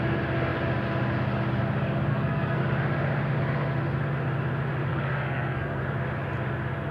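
Diesel locomotives working hard under load, a steady drone that slowly fades, mixed with the rolling rumble of loaded coal hopper cars.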